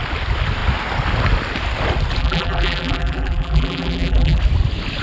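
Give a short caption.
Wind buffeting the microphone over waves washing on a beach.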